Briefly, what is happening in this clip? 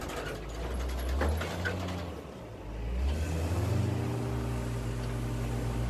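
John Deere 544K wheel loader's diesel engine revving up and down as its bucket shoves a torn-apart box truck body into a car crusher, with repeated crunching, scraping and banging of bending sheet metal.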